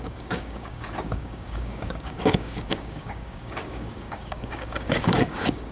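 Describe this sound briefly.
Cardboard box being handled and opened by hand.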